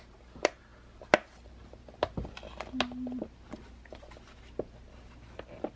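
Hands handling plastic shipping packaging and tissue paper: an irregular string of sharp clicks, taps and crinkles, the loudest about a second in.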